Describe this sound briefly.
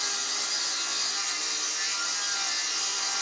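Cordless circular saw ripping lengthwise through an eight-foot sheet of three-quarter-inch pressure-treated plywood.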